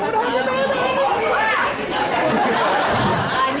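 Audience chatter: several voices talking and calling out over one another in the crowd, close by.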